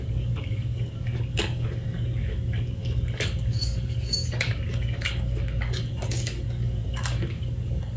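Close-miked chewing of a mouthful of food, with irregular wet smacks and clicks from the mouth, over a steady low hum.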